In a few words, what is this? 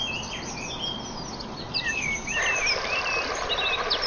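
river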